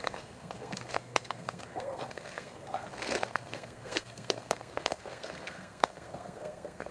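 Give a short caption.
Footsteps through dry leaves and twigs in underbrush: irregular crunching, rustling and snapping of brush underfoot.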